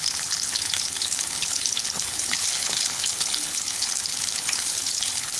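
Cornflour-coated paneer cubes frying in hot refined oil in a kadai: a steady sizzle with frequent small crackling pops.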